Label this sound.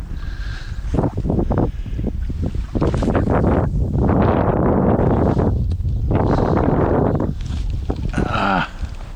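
wind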